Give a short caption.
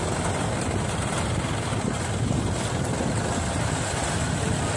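Off-road vehicle driving over a dirt track: steady engine and tyre noise, with no break or change in speed.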